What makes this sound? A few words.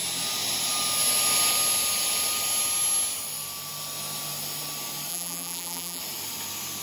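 vacuum cleaner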